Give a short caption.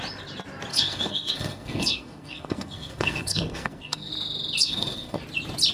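Captive finches chirping and calling in a birdroom: many short, high chirps.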